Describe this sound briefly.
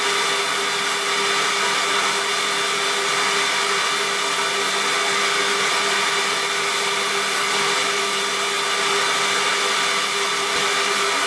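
A belt edge sander starts up and runs steadily, with a constant hum and belt hiss, while small wooden parts are held against the sanding belt. Before it, a few short strokes of a hand tool on wood.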